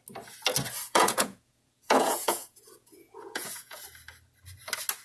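A few scattered clicks, taps and short rustles of hands handling an inkjet printer's plastic housing and cartridge bay.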